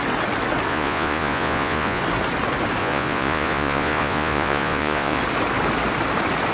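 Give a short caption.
Shallow stream running over stones, a steady rush of water.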